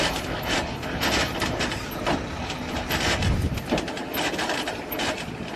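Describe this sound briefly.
Semi-trailer landing gear being cranked up by hand: a steady run of clicks and rattles from the crank and its gearing, with two low thumps along the way.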